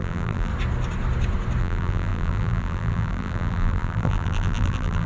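A coin scraping the coating off a scratch-off lottery ticket in quick short strokes, in a spell about half a second in and another from about three and a half to four and a half seconds in, over a steady low hum.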